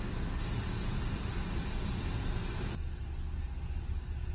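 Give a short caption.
Steady low drone of a ferry's engines and machinery heard inside the ship.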